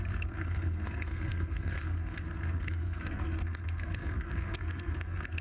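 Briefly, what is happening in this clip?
Loud, steady low rumble of road vibration and wind on the microphone of a GoPro Hero 2 camera mounted on a road bike's seat post while the bike rolls along asphalt, with constant small ticks and rattles from the mount.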